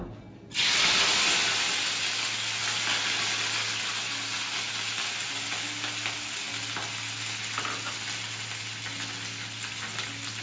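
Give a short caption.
Chopped green chillies hitting hot ghee in a wok.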